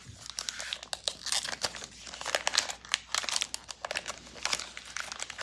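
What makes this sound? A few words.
card pack wrapper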